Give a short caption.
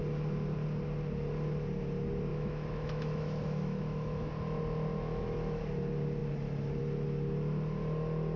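Polaris RZR side-by-side's twin-cylinder engine running steadily under load at about 4,500 rpm, heard from the cab.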